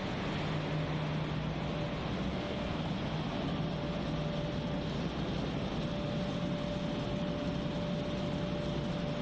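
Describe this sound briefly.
Snack pellet production-line machinery running: a constant mechanical hum and rush of motors and fans.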